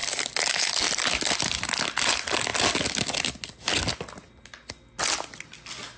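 A baseball card pack's wrapper being torn open by hand, crinkling loudly for about four seconds. Then it goes much quieter, with a couple of brief rustles as the stack of cards comes out.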